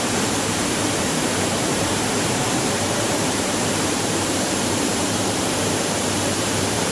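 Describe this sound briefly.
Horizontal milling machine pocket-milling a metal block: a loud pitched machining hum with a couple of short breaks.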